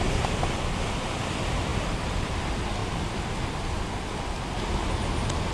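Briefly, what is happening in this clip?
Heavy rain and rushing floodwater.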